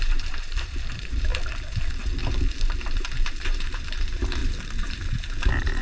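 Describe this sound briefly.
Seawater washing through a rocky tide pool, a steady hiss that slowly swells.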